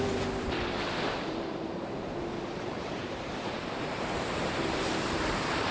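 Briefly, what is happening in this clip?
Baltic Sea surf washing onto a sandy beach, a steady rushing noise.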